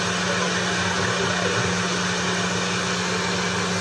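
Steady hiss of radio static with a steady low hum, from a homemade crystal radio set tuned around the CB band and played through a guitar amp.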